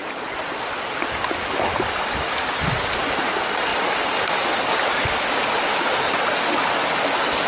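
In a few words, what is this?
stream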